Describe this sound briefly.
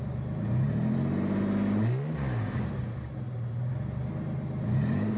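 The GM 3800 Series II V6 in a custom Porsche 914 catches as it starts, exhaling through a single Flowmaster muffler.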